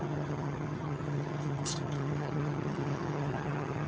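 Steady low hum of street traffic, with a single short click about two seconds in.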